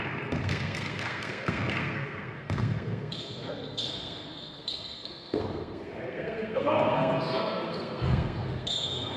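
Basketball game in a large sports hall: a basketball bouncing on the court floor, short high squeaks of trainers on the court at several moments, and players' voices calling out.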